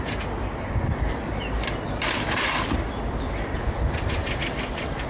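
Outdoor ambience with short bird chirps and a brief loud rustle about two and a half seconds in, then a run of rapid ticks near the end.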